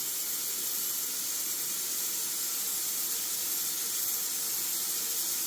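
EGO 56-volt cordless pressure washer running on its turbo setting: the motor and pump whine steadily under the hiss of a 0-degree nozzle's jet striking concrete.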